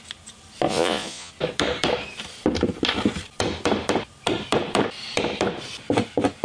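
Hammer driving small nails into an OSB board to pin a squirrel pelt flat. It is a string of sharp blows that starts about half a second in and comes faster near the end.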